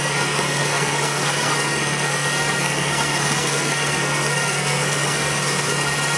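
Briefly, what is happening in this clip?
Tractor engine running steadily, driving a tubewell turbine pump, with water gushing from the discharge pipe and splashing into a pool.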